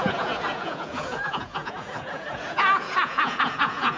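Laughter, swelling into a louder burst of rapid, repeated laughs about three seconds in.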